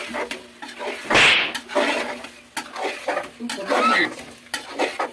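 Metal ladle stirring a thick curry in a pressure cooker pot, knocking and scraping against the pot's metal sides, with one loud clatter about a second in.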